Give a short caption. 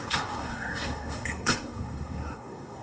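Metal spoon stirring a stiff buckwheat-flour batter in a steel bowl: soft scraping with about half a dozen sharp clinks of the spoon against the bowl.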